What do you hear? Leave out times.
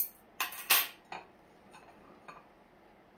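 Light clinks and knocks of small hard objects being handled.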